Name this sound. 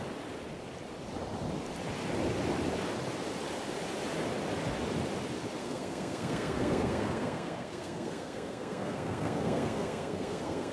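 ocean waves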